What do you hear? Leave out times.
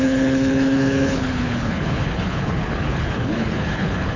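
Sherco 300 two-stroke supermoto engine under way at speed.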